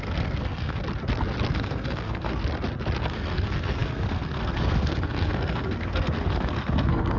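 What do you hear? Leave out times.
Wind and road noise of a car moving at highway speed, with wind rushing over the microphone.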